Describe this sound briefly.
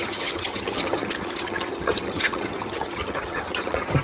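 A person breathing hard, panting faintly after a steep uphill climb, with scattered small crunches and clicks of footing on rock and dry pine needles.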